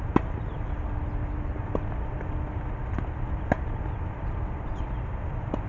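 Tennis ball being struck by rackets and bouncing during a rally on an outdoor hard court: a few sharp pops about every two seconds, the loudest about half a second in, over a steady low background rumble.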